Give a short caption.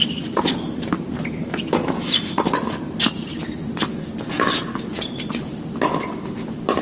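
Tennis rally.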